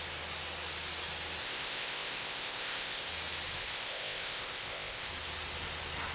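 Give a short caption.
Compressed air from a high-power compressor blowing muddy water and silt up out of a borewell casing: a steady hissing rush of spray with a low hum underneath. It is an air-flush cleaning of a bore clogged with mud.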